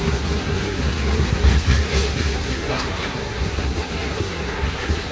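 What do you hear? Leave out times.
Train cars rolling past close by at speed: a steady rumble of steel wheels on rail with rapid clickety-clack over the rail joints, swelling a little now and then.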